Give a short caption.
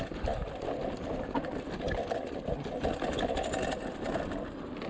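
Mountain bike coasting fast down a dirt forest trail: a steady mechanical buzz, the freewheeling rear hub, swelling and fading with speed, over tyres rolling on dirt and leaves and the bike clattering over bumps.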